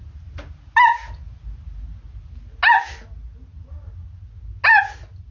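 A woman imitating a dog on command: three short, high-pitched barks, about two seconds apart.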